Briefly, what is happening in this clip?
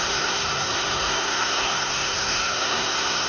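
DeWalt 20V MAX XR brushless cordless drill running continuously with a wire brush, scrubbing carbon and gasket residue off a Briggs and Stratton cylinder head. The sound dips briefly a few times, as the drill keeps wanting to cut off.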